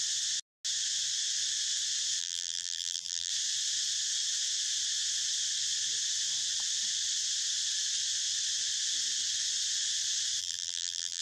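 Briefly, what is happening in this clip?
Loud, steady forest insect chorus: a continuous high-pitched drone that does not change.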